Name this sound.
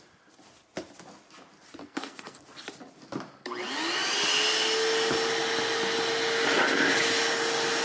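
shop vacuum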